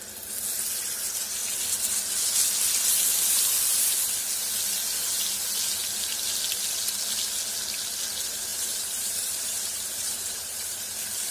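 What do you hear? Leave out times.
Masala-coated whole fish sizzling in shallow oil on a hot iron tawa.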